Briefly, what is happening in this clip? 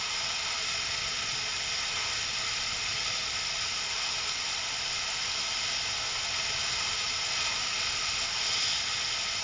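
Inline-four sportbike running at steady road speed, its engine under heavy rushing wind noise, a steady loud hiss.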